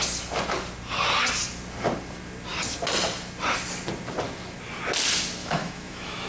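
Sharp snaps and swishes of a karate uniform as a karateka throws fast punches and strikes through a kata, about a dozen at uneven intervals, some louder than others.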